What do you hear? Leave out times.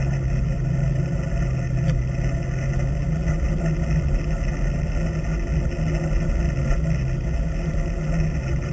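A trolling sportfishing boat's engine and propeller running as a steady low hum, heard underwater through a GoPro's waterproof housing over a steady rush of water noise.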